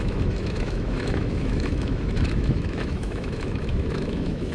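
Wind rumbling across the microphone of a bicycle rider on the move: a steady low roar with irregular scratchy crackle above it.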